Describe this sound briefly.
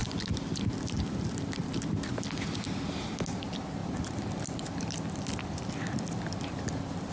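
Small dog gnawing and chewing on a chew, with irregular clicks and crunches.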